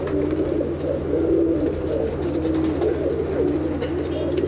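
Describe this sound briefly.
Andhra domestic pigeons in a loft cooing over and over, one low coo after another through the whole stretch. A steady low hum runs underneath, with a few faint clicks.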